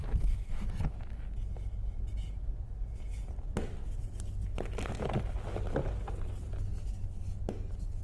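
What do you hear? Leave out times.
Hands crushing and crumbling reformed gym chalk blocks: irregular crunching and crackling as the chalk breaks apart into powder.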